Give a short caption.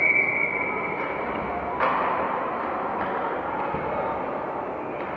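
Indoor ice rink during play: a steady wash of arena noise with skates and sticks on the ice, broken by a few sharp knocks of the puck or players against the boards.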